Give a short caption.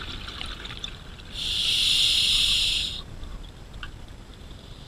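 Scuba diver breathing through a regulator underwater.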